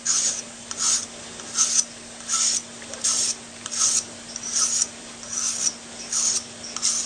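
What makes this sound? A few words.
file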